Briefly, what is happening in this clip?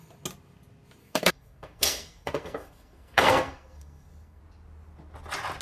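Workshop hand-tool work on the moped's parts: an irregular run of sharp knocks and clicks mixed with short scraping strokes, coming faster and louder in a run of strokes late on.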